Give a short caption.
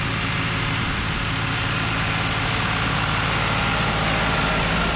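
Tractor engine and rear mower running steadily while cutting grass.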